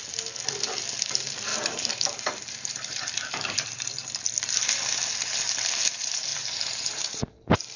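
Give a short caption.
Egg omelet frying in hot oil in a pan on a gas burner: steady sizzling and crackling, with a metal spatula scraping and lifting at the pan.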